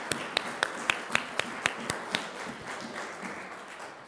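A congregation applauding, with one person's claps standing out close by at about four a second. The applause gradually thins and cuts off abruptly near the end.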